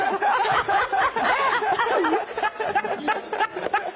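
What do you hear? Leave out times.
People laughing hard: a man's hearty, open-mouthed laugh with several others laughing along.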